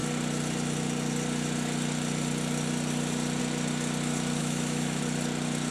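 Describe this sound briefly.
Portable generator and air compressor running steadily: a constant engine drone with an even low hum that does not change.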